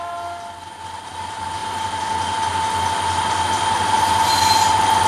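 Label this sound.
diesel locomotive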